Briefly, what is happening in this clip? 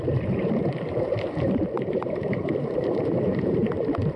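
Muffled, continuous gurgling of water rushing around an underwater camera as it moves through the sea, with a few scattered sharp clicks.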